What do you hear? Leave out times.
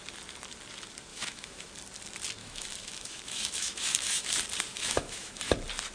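Kitchen knife sawing through cling film and a soft bread-and-cream cake: plastic wrap crinkling and tearing, with sharp clicks and low knocks of the blade on the wooden cutting board.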